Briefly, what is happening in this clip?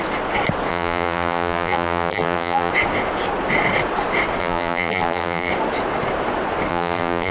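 Knife blade shaving curls off a stick of wood: short, irregular scraping strokes.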